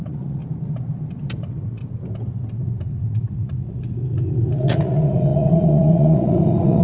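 A Toyota 4Runner's 4.7-litre V8 heard from inside the cabin. It runs with a low, even rumble and faint rapid ticking, then about four and a half seconds in there is a sharp click, and the engine note climbs and grows louder as the truck accelerates.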